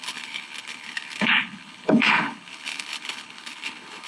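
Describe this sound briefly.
A pool shot on a billiard table.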